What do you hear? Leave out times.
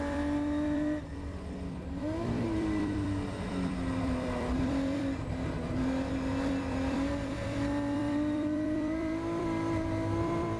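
Ford Capri V6 race car engine heard from inside the cockpit at racing speed.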